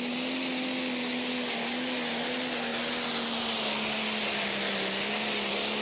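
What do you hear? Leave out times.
Diesel pulling tractor at full throttle hauling a weight-transfer sled down the track.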